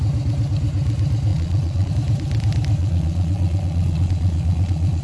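Motorcycle engine running with a steady, low pulsing exhaust beat, heard close up from the rider's seat.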